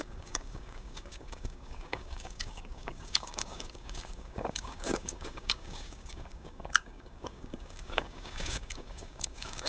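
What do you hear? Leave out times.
Close-miked eating sounds: crunching bites, chewing, and the small clicks and crackles of food being peeled and handled by fingers.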